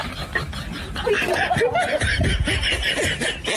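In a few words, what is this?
laughter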